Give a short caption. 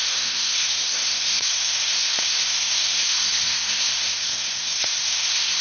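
Chopped onions and green chillies sizzling in oil in a metal kadai as a metal spatula stirs them, sautéing until they brown.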